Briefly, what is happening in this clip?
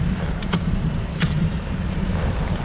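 Wind buffeting the microphone of a camera riding along on a road bicycle, a constant low rumble.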